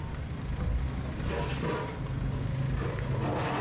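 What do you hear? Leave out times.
A motor running steadily.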